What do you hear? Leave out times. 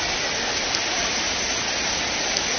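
Steady, even rushing of a waterfall over rocks, with a few faint ticks.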